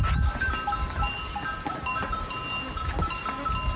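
Bells worn by a walking herd of zebu cattle, clinking and ringing irregularly, many short clear tones overlapping. A low rumble sits under them near the start.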